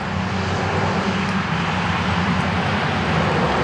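A steady engine drone from a vehicle, a low hum under a broad rushing noise, swelling over about the first second and then holding.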